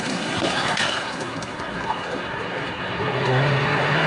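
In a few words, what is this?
draining water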